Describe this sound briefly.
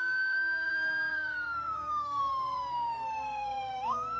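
Fire engine's siren wailing.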